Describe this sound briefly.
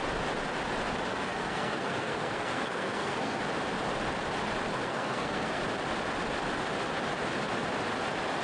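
River rapids rushing over rocks.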